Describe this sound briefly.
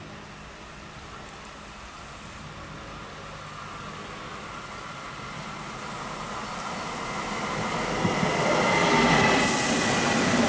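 A WestBahn electric train running away from a station stop.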